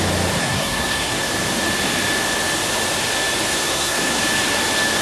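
Cardboard-making machinery running steadily: an even, loud rushing noise with a steady high whine over it, and a low hum that drops away under a second in.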